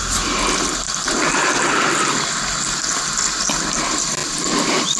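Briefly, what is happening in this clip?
Diesel fuel being poured into a tractor fuel filter to fill it before fitting: faint, on-and-off pouring and trickling, with a few small clicks.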